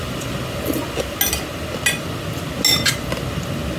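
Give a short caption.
Metal spoon and fork clinking and scraping against a plate and a glass bowl while eating: scattered light clicks.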